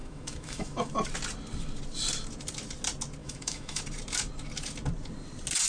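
Light irregular clicks and taps of a plastic one-touch card holder being handled, with a louder sharp click near the end.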